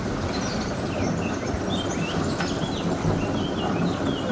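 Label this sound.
boat engine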